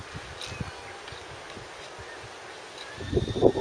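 Goats grabbing food: irregular rustling and scuffling noises, heaviest near the end.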